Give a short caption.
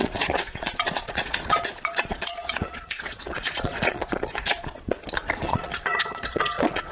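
Close-miked eating of spicy bullfrog: chewing, with a dense, irregular run of mouth clicks and smacks. Chopsticks clink against the dishes now and then.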